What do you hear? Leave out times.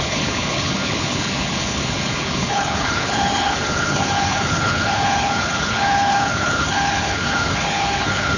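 Steady industrial roar at a blast furnace taphole, where the mud gun machine stands.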